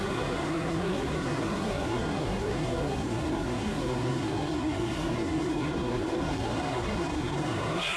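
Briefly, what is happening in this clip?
Straight-piped BMW S1000RR inline-four engine running hard at about 120 mph, with wind rushing past.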